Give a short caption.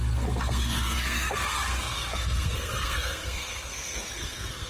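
Tamiya TT01 electric RC touring cars running laps on an asphalt track.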